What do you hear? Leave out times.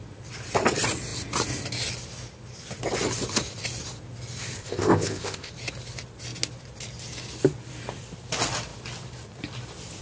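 Thick paper pages of a large coloring book being turned by hand, a soft papery swish with each turn, several times over.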